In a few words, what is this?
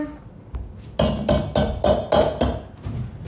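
whisk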